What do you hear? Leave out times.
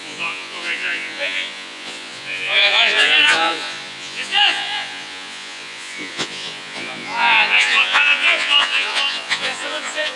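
Indistinct shouts and calls of players on a football pitch, coming in bursts, with a few sharp knocks of a football being kicked.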